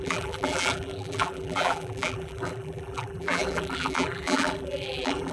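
Wooden spatula stirring a thick salted-egg-yolk sauce in a pan, a dozen or so irregular scraping strokes against the pan. A steady low hum runs underneath.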